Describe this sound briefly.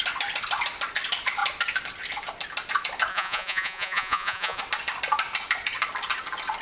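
Chopsticks beating eggs in a ceramic bowl.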